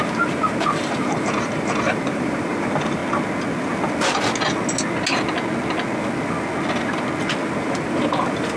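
A few faint clicks and light knocks, scattered and irregular, from angle clamps being readjusted on a glued plywood corner joint, over a low steady background hiss.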